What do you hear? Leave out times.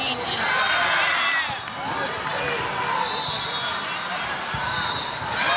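Indoor volleyball rally: the ball is struck and hits the court, with players and spectators calling out in a large, echoing hall.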